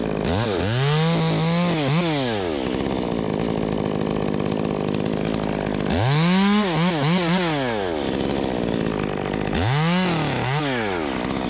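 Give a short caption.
Stihl top-handle chainsaw idling steadily.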